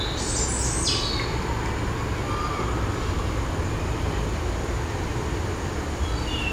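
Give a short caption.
Class 153 'Sprinter' single-car diesel multiple unit running slowly into the platform, a steady low diesel rumble from its Cummins engine.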